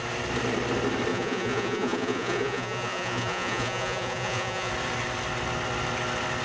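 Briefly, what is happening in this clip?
Mini metal lathe running in reverse with a steady whine while the back of the tool bevels the edge of a steel lag bolt.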